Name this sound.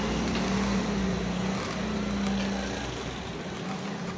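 vehicle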